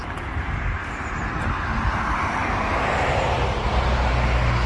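A passing vehicle: a rush of engine and road noise that swells gradually, with a deep rumble building near the end.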